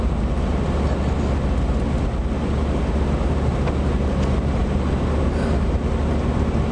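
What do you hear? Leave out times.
Steady low rumble of a vehicle's engine and tyres on a wet, slushy road, heard from inside the cabin.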